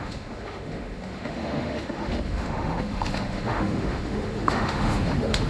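Indistinct murmured talk and low voices away from the microphone, with a few scattered clicks, growing slightly louder.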